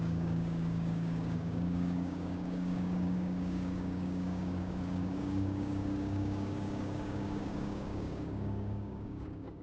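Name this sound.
boat engine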